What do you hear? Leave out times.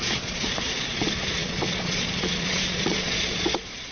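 Stiff bristles of a three-sided chain brush scrubbing a kerosene-soaked motorcycle chain as the chain is turned backward through it.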